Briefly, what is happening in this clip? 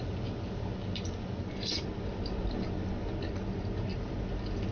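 Close-miked chewing: soft, wet mouth sounds of food being chewed with the lips closed, with faint scattered clicks.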